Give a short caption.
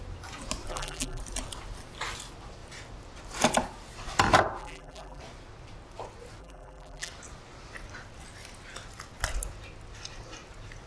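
Knife knocking and scraping on a wooden board while cleaning fish: scattered light taps with a few sharper knocks.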